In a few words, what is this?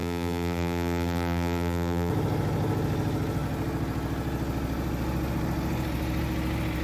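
motorcycle engine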